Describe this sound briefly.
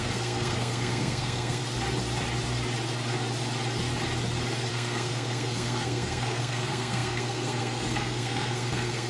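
Small electric oil press running with a steady hum while it presses cacao beans, squeezing out cocoa butter and pushing the pressed cake out of its nozzle.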